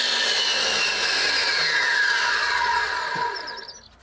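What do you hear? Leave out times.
Corded angle grinder with a cutting disc sawing through a paving slab.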